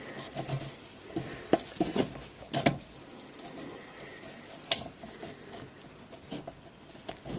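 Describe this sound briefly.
Irregular metal clicks, scrapes and rubbing as the corroded parts of a WW1 German DOPP artillery shell fuse, clamped in a vise, are worked loose by hand.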